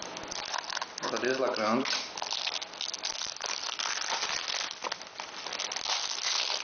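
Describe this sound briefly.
Plastic shrink-wrap being torn and peeled off a Blu-ray case.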